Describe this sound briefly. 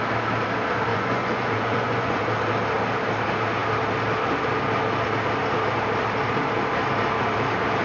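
Tatra T3 tram running, heard from inside the passenger saloon: a steady rumble from the wheels and running gear.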